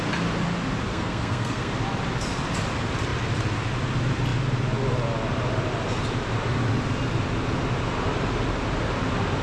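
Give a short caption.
Busy train station concourse ambience: a steady low hum and rumble of noise with faint background voices.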